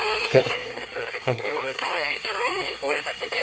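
FM satellite downlink from the SO-50 amateur satellite playing through a Yaesu FT-817ND's speaker: a steady hiss with a faint, distorted voice of another station coming through it, clearest in the second half.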